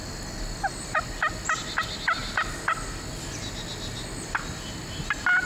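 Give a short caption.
Wild turkeys calling.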